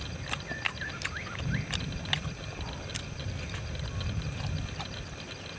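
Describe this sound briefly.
A man eating roasted fish up close: chewing and lip smacking, a run of irregular short wet clicks and smacks.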